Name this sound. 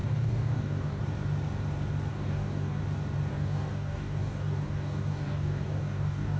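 hum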